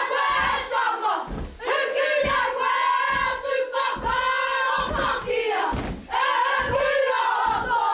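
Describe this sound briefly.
Group of children chanting a haka in unison, shouted and strongly rhythmic.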